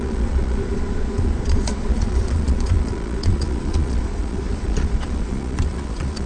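Computer keyboard being typed on: irregular key clicks in small runs, over a faint steady hum.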